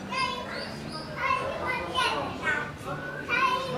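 A young child's high-pitched voice chattering and calling out in short phrases, with other voices around it.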